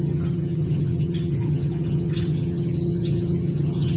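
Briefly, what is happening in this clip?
Aquarium filter running: a steady low hum with faint water trickling and splashing over it.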